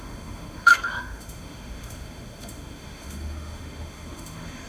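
A single sharp click with a brief metallic ring about a second in, from the phone knocking against the pile of coins it is being pressed onto, with faint handling noise otherwise.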